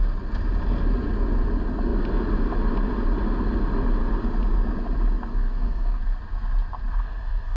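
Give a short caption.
Off-road vehicle driving on a dirt road: a steady, loud mix of engine, tyre and wind noise with deep rumble, and a few faint clicks.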